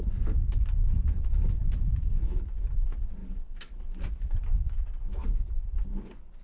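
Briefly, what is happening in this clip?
Antenna cable scraping and rustling against the inside of a fibreglass boat console as it is pulled through by hand, with irregular light clicks and knocks.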